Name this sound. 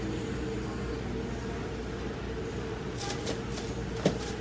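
tool handling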